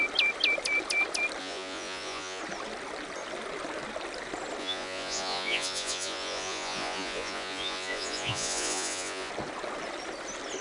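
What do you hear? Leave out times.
Nature ambience: water running steadily.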